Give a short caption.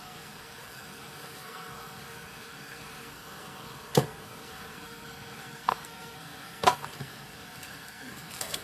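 Handheld craft heat gun running steadily, its fan blowing a constant airy rush while it dries a wet painted journal page.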